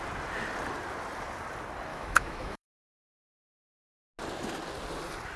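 Wind on the microphone and sea surf, a steady hiss, with one sharp click about two seconds in. The sound cuts out completely for over a second just after the click, then the wind and surf return.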